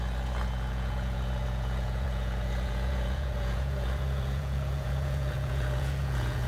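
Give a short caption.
Small Komatsu crawler bulldozer's diesel engine running steadily while it pushes soil.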